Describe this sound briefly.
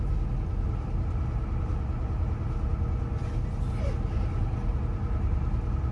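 Mercedes 4x4 expedition truck driving, its diesel engine and road noise a steady low rumble heard from inside the cab.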